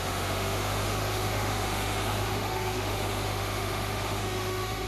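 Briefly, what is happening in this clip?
Swaraj 744 XT tractor's three-cylinder diesel engine running steadily at low speed while pulling a trolley heavily loaded with sugarcane.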